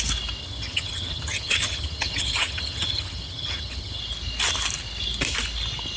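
Footsteps crunching through dry leaf litter at an irregular pace, with one sharper crunch about five and a half seconds in. A steady high insect trill runs underneath.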